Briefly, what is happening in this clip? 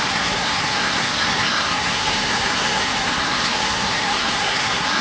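An engine idling steadily, a low running note with a constant high whine above it.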